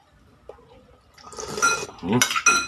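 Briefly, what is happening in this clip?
Metal fork and spoon clinking and scraping against a plate while eating, in several clusters of quick clinks.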